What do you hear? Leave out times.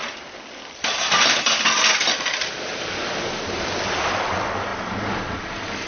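Foley of a mass of household belongings (plastic toys, crockery, bubble wrap) sliding and clattering across wooden floors in a rushing, surf-like torrent. It comes in swells.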